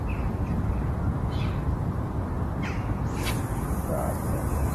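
Birds giving several short, harsh calls over a steady low wind rumble on the microphone; a steady high hiss comes in about three seconds in.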